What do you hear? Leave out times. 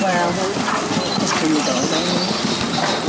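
Hoofbeats of a ridden horse trotting on a sand arena, under low voices of people talking nearby.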